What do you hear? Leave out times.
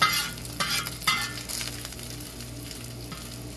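Bacon sizzling in its rendered grease on a discada, a steel plow-disc wok over a charcoal fire, while a metal wok spatula scrapes and pushes it across the pan in quick strokes. The scraping comes in clusters.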